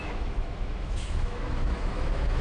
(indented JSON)
{
  "title": "leipzig lindenau, karl-heine-straße ecke zschochersche straße",
  "date": "2011-08-31 13:15:00",
  "description": "karl-heine-straße ecke zschochersche straße: eine vielbefahrene kreuzung zwischen verkehrslärm und momenten urbaner stille. autos, straßenbahnen, räder als urbane tongeber.",
  "latitude": "51.33",
  "longitude": "12.34",
  "altitude": "118",
  "timezone": "Europe/Berlin"
}